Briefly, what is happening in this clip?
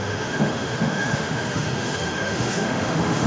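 KTM Komuter Class 92 electric multiple unit running past the platform.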